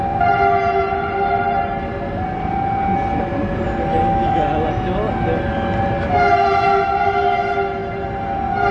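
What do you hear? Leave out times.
INKA CC 300 diesel-hydraulic locomotive sounding its multi-tone horn as it approaches: about six long blasts.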